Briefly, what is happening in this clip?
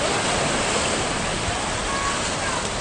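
Small waves washing in over a rocky shore, a steady rush of surf, with faint voices in the distance.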